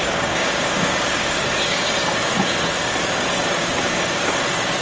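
Steady recording hiss with a few faint, quick high chirps from a small bird about two seconds in, and a soft knock shortly after.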